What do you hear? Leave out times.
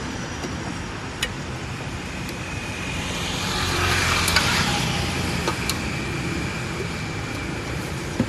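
Street traffic.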